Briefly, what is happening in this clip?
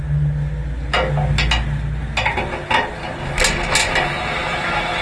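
Rusty old mamachari shopping bicycle clanking and rattling as it sets off.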